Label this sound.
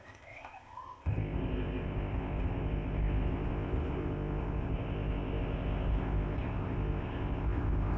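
vehicle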